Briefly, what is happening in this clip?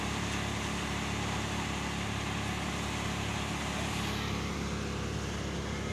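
Engine-driven threshing machine running steadily as dried mustard plants are fed into it, a constant low mechanical drone.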